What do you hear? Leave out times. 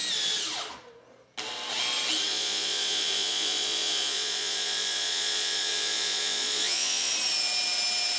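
Cordless drill with a quarter-inch bit boring through a rifle stock, running with a steady whine.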